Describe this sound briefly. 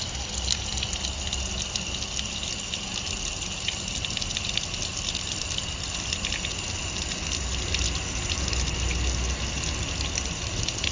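Water trickling and dripping over a wet stone wall, a steady faint wash.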